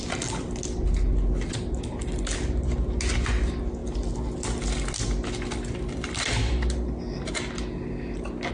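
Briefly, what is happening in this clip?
Cooked crab legs' shells being cracked and snapped apart by hand: an irregular run of sharp cracks and clicks.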